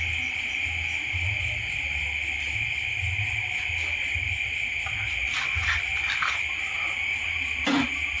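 Crickets trilling steadily, with a low hum coming and going underneath. A single sharp click near the end.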